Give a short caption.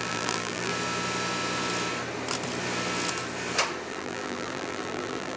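AC TIG welding arc on a cast aluminium cylinder head.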